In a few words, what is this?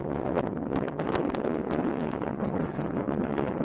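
wind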